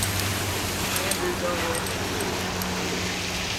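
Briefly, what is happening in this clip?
A car on the road.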